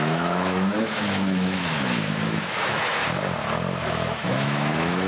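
Off-road 4x4 engine revving hard as the vehicle drives through mud and water: the engine note climbs and falls back several times and climbs again near the end. A loud rushing noise of the wheels churning muddy water runs over it in the middle.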